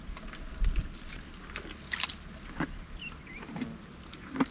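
Black rhinoceros browsing on a bush: irregular sharp snaps and crunches of twigs being plucked and chewed, the loudest a little after two seconds.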